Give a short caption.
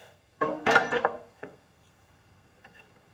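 Pencil scratching along a steel rule as layout lines are drawn on mahogany boards.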